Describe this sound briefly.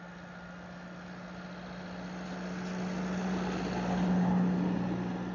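Avro Vulcan's Rolls-Royce Olympus turbojets running during a ground engine test.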